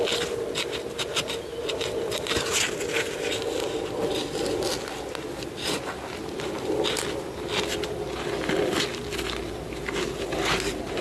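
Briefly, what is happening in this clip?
Metal hand trowel digging and scraping through dry, root-filled soil, with crunching and rustling and irregular sharp clicks as the blade strikes.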